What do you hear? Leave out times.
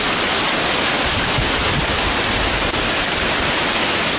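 Wind blowing through the tree canopy, leaves rustling in a steady hiss.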